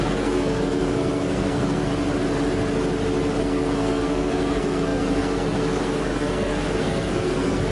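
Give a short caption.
A PP/PET strapping extrusion line running: a steady machine hum with a few constant low tones over an even hiss.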